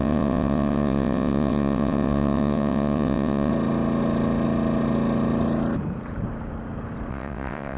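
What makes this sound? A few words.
motor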